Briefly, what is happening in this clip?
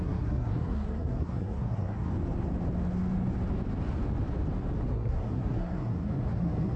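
Heavy wind noise buffeting the car-mounted camera microphone at highway speed, loud and steady. The car's engine note rises and falls faintly beneath it.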